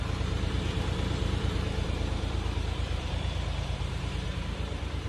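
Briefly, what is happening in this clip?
John Deere tractor engine running steadily at low speed.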